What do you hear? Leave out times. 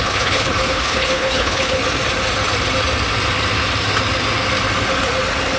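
Dry carpet cleaning machine's electric motor running steadily as its brush head works across the carpet, an even hum.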